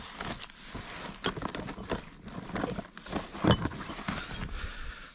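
Irregular knocks and clicks of hard objects being handled, with a short ringing clink about three and a half seconds in.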